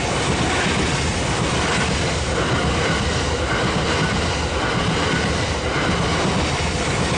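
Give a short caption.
The TRAIN SUITE Shiki-shima cruise train passing a level crossing close by at speed, a loud steady rumble of wheels on rails. The level-crossing alarm bell rings under it.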